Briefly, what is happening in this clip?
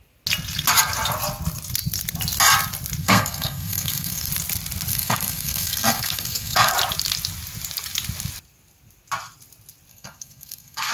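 Food frying in a pan with a steady sizzle while a utensil scrapes and knocks against the pan. It comes in two stretches that start and stop abruptly.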